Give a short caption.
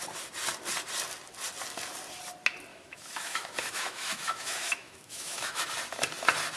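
Brush scrubbing a soapy wheel and tyre in quick, irregular scratchy strokes, with several short pauses.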